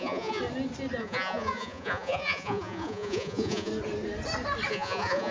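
Several children's voices chattering and calling out at once, high-pitched and overlapping without a break.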